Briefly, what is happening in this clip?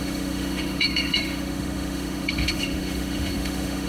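Steel bolts clinking as they are handled and set into the lock plate of an excavator swing reduction gear.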